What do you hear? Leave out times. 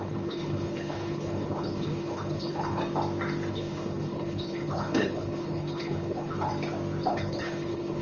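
Dried lavender being handled and packed into a copper still's column: soft rustles and small clicks.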